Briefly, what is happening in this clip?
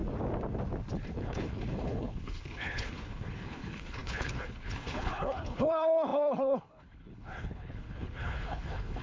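Mountain bike descending a rocky dirt singletrack at speed: steady wind noise on the microphone, with constant rattling and knocks from tyres and frame over rocks and roots.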